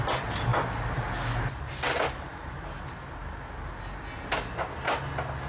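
Sharp clicks and taps of hand tools and parts against a washing-machine tub half: three quick ones near the start, a pair about one and a half seconds in, and a few more near the end. Some ring briefly and high, like metal. A low steady hum runs underneath.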